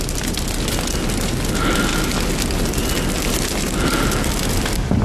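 Burning candles crackling and sputtering softly in irregular small clicks over a low steady rustle.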